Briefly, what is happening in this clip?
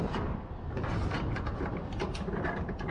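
Yellow cargo strap webbing being pulled and handled against steel wire rod coils and the flatbed's side rail: scraping and rubbing with many sharp clicks and knocks, thickest through the first two-thirds. A steady low engine rumble runs underneath.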